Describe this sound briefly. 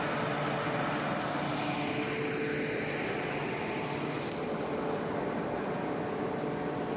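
Engine-driven threshing machine running steadily as it threshes Job's tears, a continuous engine drone with a steady hum from the machine.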